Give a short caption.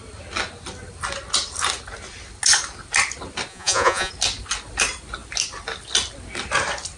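A person chewing food close to the microphone.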